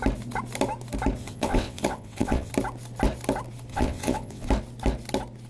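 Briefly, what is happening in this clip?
Handling noise from the Nerf Wildfire's clear hard-plastic air tank being turned over in the hands and set against a wooden tabletop.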